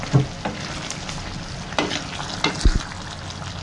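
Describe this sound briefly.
Wooden spatula stirring a thick beef kurma in a non-stick frying pan, with irregular knocks and scrapes against the pan.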